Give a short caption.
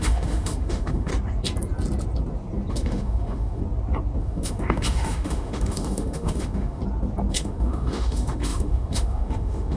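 Close-miked eating by hand: wet chewing and lip smacks on a mouthful of rice and rohu fish curry, with fingers squishing and mixing rice on the plate. There are many small clicks throughout, over a steady low hum.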